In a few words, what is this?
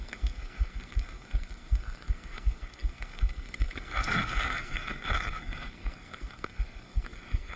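skiing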